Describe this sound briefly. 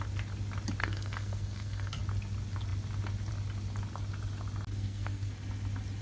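Hot oil in a deep-fryer pot bubbling steadily, with many small scattered crackles and pops, over a steady low hum.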